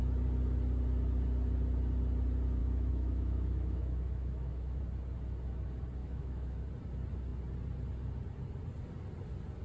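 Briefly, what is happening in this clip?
City bus engine and drivetrain running, heard from inside the bus, with a steady low hum.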